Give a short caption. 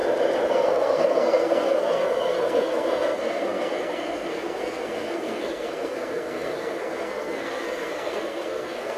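Large-scale LGB model railway machinery running.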